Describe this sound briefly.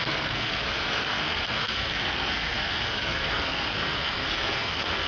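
Steady outdoor hiss picked up by a trail camera's microphone at night.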